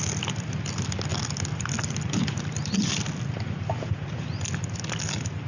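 Grain shaken from a small plastic bottle, pattering onto cardboard in scattered small clicks over a steady low background hum.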